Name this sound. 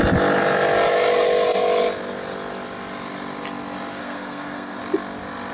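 machine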